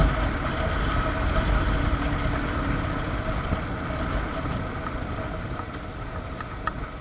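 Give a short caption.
Suzuki Gixxer's single-cylinder four-stroke engine running steadily while the motorcycle cruises at about 40–50 km/h.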